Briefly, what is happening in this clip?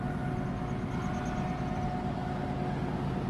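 Distant diesel locomotives (two GE ES44ACs and an EMD SD70MAC) working under load as they haul a loaded coal train up a grade: a steady low engine drone that grows slowly louder as the train approaches.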